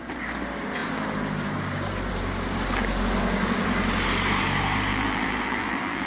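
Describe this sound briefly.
A car driving past.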